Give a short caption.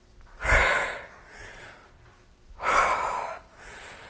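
A woman breathing hard through a set of barbell squats.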